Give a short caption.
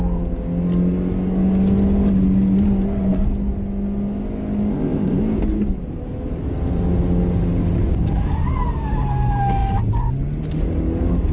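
BMW car engine heard from inside the cabin under hard driving on a sprint course. The pitch climbs and drops again and again as it accelerates, shifts and slows for corners.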